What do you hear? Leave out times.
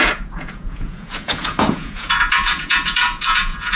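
Rapid metallic clicking of a ratchet wrench driving the small bolts of a heat guard onto a slip-on exhaust muffler.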